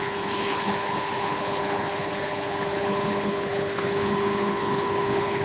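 Steady electrical hum made of several held tones over a faint hiss, unchanging throughout.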